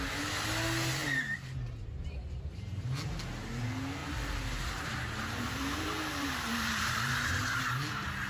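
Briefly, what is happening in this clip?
A car doing donuts on wet asphalt: the engine revs rise and fall over and over while the spinning tyres squeal.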